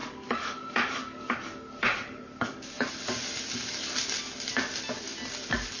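Knife chopping mushrooms on a wooden cutting board, about two strokes a second. About two and a half seconds in, sliced spring onions sizzle in olive oil in a non-stick frying pan over medium-high heat, stirred with a wooden spoon, with an occasional knock.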